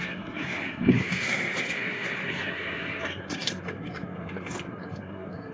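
A long draw on a vape: a steady hiss from about a second in until just past three seconds, opening with a soft thump, then a few small clicks.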